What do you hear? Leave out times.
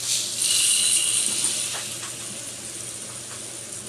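Loose model-railway coal granules pouring down through a coaling-tower hopper and spilling onto the track, a soft hissing rattle.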